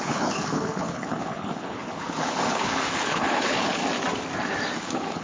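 Steady hissing noise from a lit Weber gas grill with a tray of aubergine rolls in tomato sauce cooking in it, swelling slightly about three and a half seconds in.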